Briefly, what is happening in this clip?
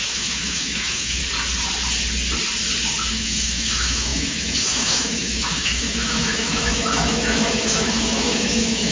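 Water tap running steadily into a sink while a paintbrush is rinsed under it.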